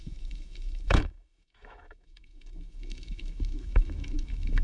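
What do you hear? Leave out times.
Underwater noise through an action-camera housing: water rushing and gurgling around a free-diving spearfisher as he swims, with a low rumble that swells and fades.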